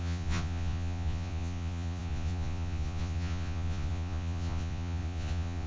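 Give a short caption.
Steady low electrical hum, with faint scratches of a paintbrush working paint on canvas.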